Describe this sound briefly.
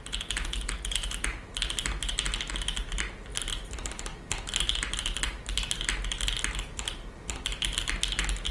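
Fast two-handed typing on a custom mechanical keyboard (KFE CE, top-mounted polycarbonate plate) with lubed C3 Equalz Banana Split linear switches and GMK keycaps. A few separate key presses come first.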